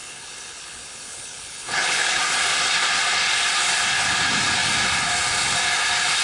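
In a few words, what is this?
steam locomotive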